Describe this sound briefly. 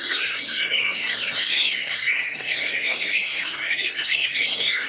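White-rumped shamas (murai batu) singing in competition, several caged birds at once. The result is a dense, non-stop stream of rapid whistles, trills and sharp call notes, with no pause.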